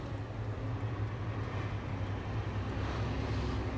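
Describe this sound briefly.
Heavy truck heard from inside its cab.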